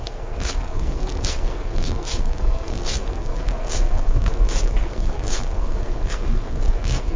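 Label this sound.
cloth wiping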